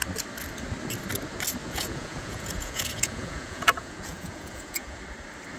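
Steady rush of surf and wind, with scattered sharp clicks of oyster shell and knife being handled and one louder click about three and a half seconds in.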